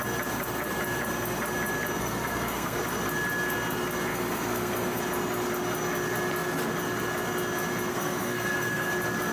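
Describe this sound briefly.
Gonderflex flexographic narrow-web label press running: a loud, steady mechanical drone with a constant high whine, rollers and web turning at an even speed.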